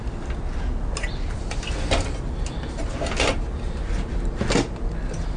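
Scattered light clicks and knocks of metal parts being handled inside a desktop PC case while the drives are worked loose, the two sharpest about three and four and a half seconds in.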